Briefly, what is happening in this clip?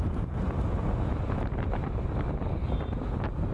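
Hero Hunk motorcycle's 150 cc single-cylinder engine running under way with road and wind noise.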